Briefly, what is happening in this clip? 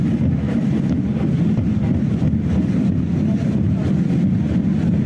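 Loud, steady low rumble of engines, without a clear rhythm or change in pitch.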